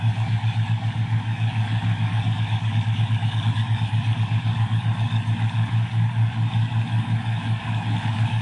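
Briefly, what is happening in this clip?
Combine harvester engine running steadily while harvesting rice, a loud, even, deep drone with no change in speed.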